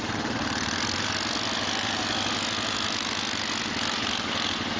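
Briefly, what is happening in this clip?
ATV engines running throughout: a four-wheeler revving as it pulls away and climbs a snowy hill, over the steady idle of another ATV close by.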